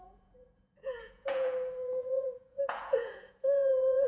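A person crying loudly: long drawn-out wails broken by gasping, sobbing breaths.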